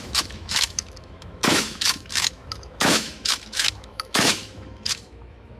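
Winchester SXP pump-action shotgun fired four times, about a second and a half apart. The slide is racked between shots, giving quick clacks after each blast.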